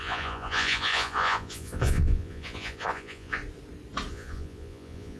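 Paper being handled at a desk: soft rustling and rubbing as a sheet of patterned card stock is glued, positioned and smoothed down by hand. A dull thump about two seconds in, then a few light taps.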